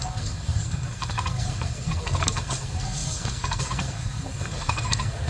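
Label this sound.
twigs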